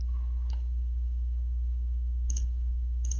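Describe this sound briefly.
Computer keyboard keystrokes, light clicks in small scattered groups, over a steady low hum.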